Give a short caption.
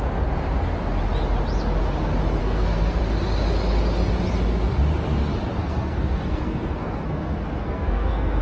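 Road traffic on a busy multi-lane city avenue.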